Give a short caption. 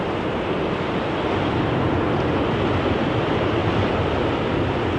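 Aircraft engine noise, a steady rushing sound that slowly grows louder.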